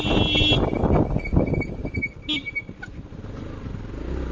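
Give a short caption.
Motorcycle riding over a rough dirt road, its engine mixed with wind noise on the microphone.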